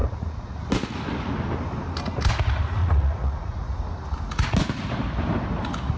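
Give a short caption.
Aerial fireworks display.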